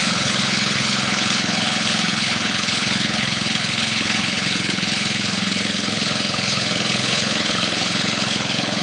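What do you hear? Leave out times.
Murray Lawn Chief rear-engine riding mower's engine running at a steady speed, even and unbroken, a sign that it is running well.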